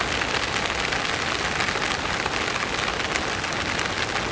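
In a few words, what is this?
rain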